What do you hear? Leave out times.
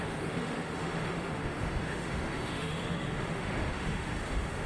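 Freight train of loaded container wagons rolling past, the wagons rumbling and rattling over the rails, with high wheel squeal on the curve coming and going.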